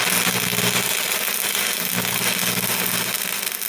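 Crackling static with a steady low hum, fading out near the end.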